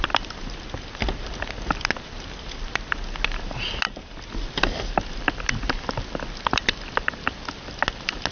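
Light rain pattering: scattered sharp drops tapping irregularly on the camera and the plastic kayak, more frequent in the last two seconds.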